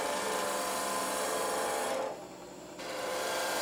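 A spindle gouge cutting into a spinning wooden bat blank on a wood lathe: a steady rushing cut over the lathe's hum. The cut breaks off for under a second about halfway through as the tool lifts, then resumes.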